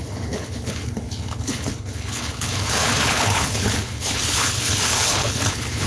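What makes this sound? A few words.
sponge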